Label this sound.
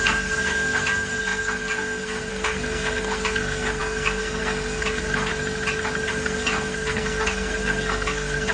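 ticking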